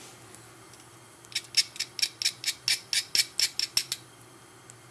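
A knife scraping pressed garlic off a metal garlic press: a quick run of about a dozen short scrapes, roughly five a second, starting about one and a half seconds in and lasting some two and a half seconds.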